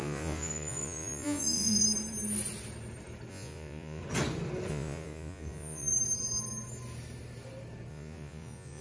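Autocar ACX garbage truck's diesel engine running steadily as the truck pulls away, with a sharp air-brake hiss about four seconds in.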